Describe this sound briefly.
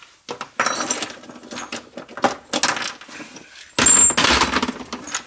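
Small brass pipe fittings dropped and tossed by hand into a plastic crate: a string of irregular knocks and metallic clinks, several with a brief high ring.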